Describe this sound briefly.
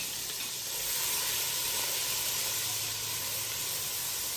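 Chopped onion sizzling steadily in hot oil as a spatula stirs it.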